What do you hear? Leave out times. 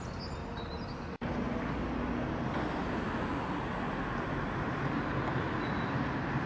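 Heavy-haul trucks' diesel engines running, with road traffic noise as a steady wash of sound.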